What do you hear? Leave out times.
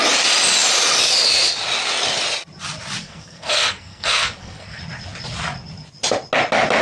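A hammer driving nails into plywood with quick taps.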